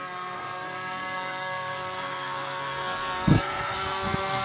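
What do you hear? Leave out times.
Radio-controlled model airplane's motor and propeller running overhead: a steady whine that grows louder as the plane comes closer on its landing approach.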